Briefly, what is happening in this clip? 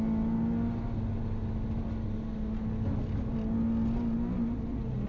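Honda Civic FN2 Type-R's 2.0-litre i-VTEC four-cylinder, running a decat 4-2-1 header and custom muffler, heard from inside the cabin under hard acceleration.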